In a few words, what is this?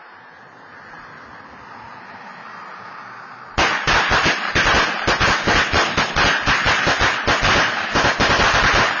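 firecrackers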